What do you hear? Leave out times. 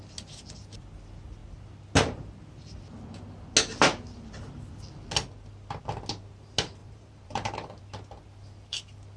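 Metal hand tools and typewriter parts clinking and knocking as a rusty typewriter frame is taken apart: scattered sharp clicks.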